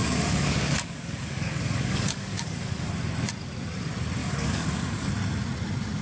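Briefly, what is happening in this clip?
Steady low rumble of a motor vehicle engine.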